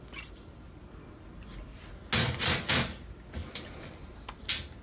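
Hand snap pliers handled and set down on a perforated metal tray: a quiet couple of seconds, then three sharp clicks and clatters in quick succession, followed by lighter scattered clicks.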